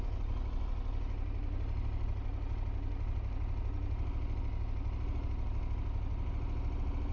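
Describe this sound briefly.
KTM 1290 Super Adventure S's V-twin engine running at low revs as the motorcycle rolls slowly toward a stop, a steady low rumble.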